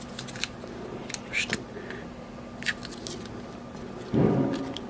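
PTFE (Teflon) thread tape pulled off its roll and wound around the threads of a plastic quick-connect fitting: faint scattered crinkles and soft ticks. A brief low murmur comes about four seconds in.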